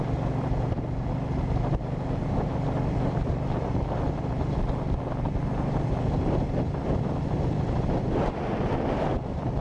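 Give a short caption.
Suzuki Boulevard C50's 805 cc V-twin engine heard from the rider's helmet while riding.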